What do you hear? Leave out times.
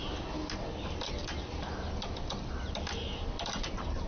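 Small keys clicking and clinking against a steel padlock while a child fumbles to fit a key into it: irregular metallic clicks.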